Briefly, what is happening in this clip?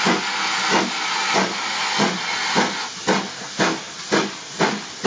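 GWR Manor class 4-6-0 steam locomotive starting its train. A steady hiss of steam is broken by one short whistle blast.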